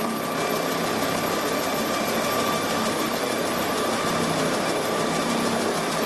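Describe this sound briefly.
Air-ambulance helicopter running on the ground with its rotor turning before liftoff: a steady turbine whine over constant rotor and engine noise.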